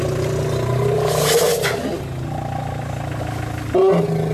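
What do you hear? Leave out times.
A vehicle engine running close by.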